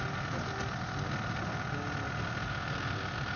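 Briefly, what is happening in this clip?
Steady mechanical running noise with a low rumble and a constant higher hum, unchanging throughout.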